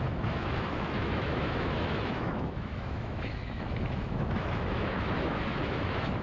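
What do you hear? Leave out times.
Wind buffeting a helmet-mounted action camera's microphone on a fast downhill mountain-bike run, mixed with the rumble of tyres over dry, packed dirt trail.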